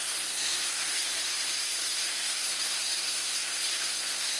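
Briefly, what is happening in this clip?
Stand-up concrete floor grinder running steadily, its head grinding an old acid stain off a concrete surface: an even grinding noise with a constant motor hum underneath.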